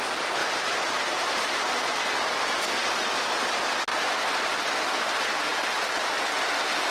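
A long string of firecrackers going off in a dense, continuous crackle.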